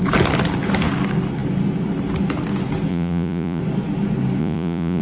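Grated cheese being picked up and sprinkled by hand, a brief rustle about half a second in and a few faint clicks later, over a steady low machine hum.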